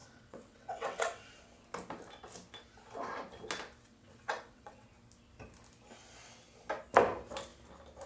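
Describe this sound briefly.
Pipe clamps being loosened and taken off a glued-up cutting board.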